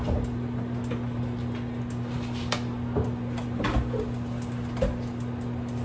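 A steady low hum with a few scattered light clicks and taps as a spoon and a seasoning container are handled over a metal cooking pot.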